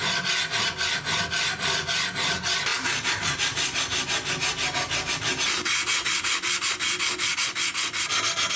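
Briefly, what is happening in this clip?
Belt grinder running with the steel billhook blade held against the belt.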